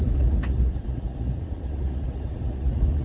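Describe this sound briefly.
Inside a car driving slowly over an unpaved sandy road: a steady low rumble of engine and tyres.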